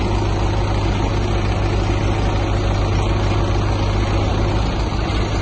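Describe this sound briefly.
Diesel engines of tractors and a backhoe loader running steadily, a continuous low engine hum that holds even throughout.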